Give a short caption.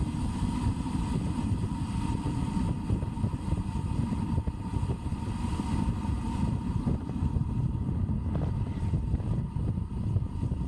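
Loud wind rushing over an action camera's microphone on a bicycle coasting fast downhill: a steady, deep, buffeting rumble with a thin steady whine running above it.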